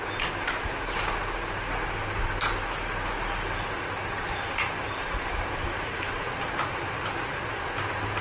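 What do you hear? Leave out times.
Plastic toy train track pieces clicking and clattering as they are handled, fitted together and set down on a tile floor: a few scattered sharp clicks over a steady low hum.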